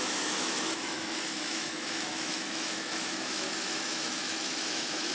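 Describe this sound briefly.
Robotic MIG welding on an aluminium motorcycle frame.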